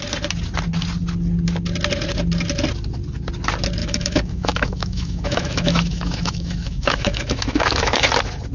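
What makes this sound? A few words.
paper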